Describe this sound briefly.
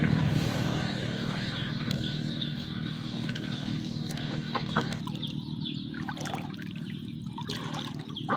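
Domestic ducks swimming in shallow floodwater.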